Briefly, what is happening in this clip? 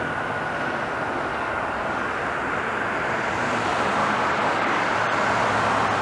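Jet engines of a Boeing 767 rolling out after landing.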